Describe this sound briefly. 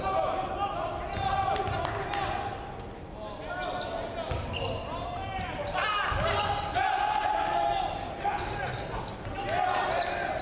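Basketball bouncing on a hardwood gym floor during play, mixed with players' and spectators' voices echoing in a large hall.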